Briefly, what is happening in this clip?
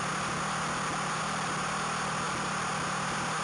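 Motorcycle engine running at a steady cruise under a loud, even rush of wind noise.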